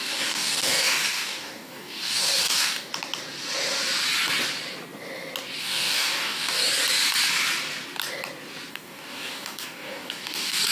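Air Hogs Hyperactives 5 RC stunt car's small electric motors whirring in repeated bursts of a few seconds each as the throttle is worked, with sharp clicks and knocks of the little car on the hard floor.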